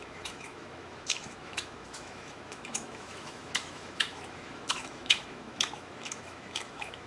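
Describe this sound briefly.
A person chewing food with the mouth closed.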